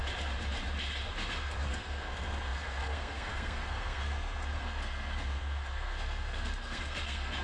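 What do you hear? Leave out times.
Moving passenger train heard from inside a sleeping compartment: a steady low rumble of the wheels and car, with scattered sharp clicks and knocks.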